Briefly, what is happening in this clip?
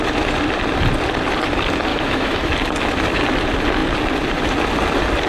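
Gravel bike tyres rolling fast over a loose gravel track: a steady rumbling rolling noise from the bike.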